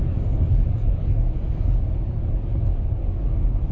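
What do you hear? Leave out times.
Steady low rumble of a car driving on a highway, road and engine noise heard from inside the cabin.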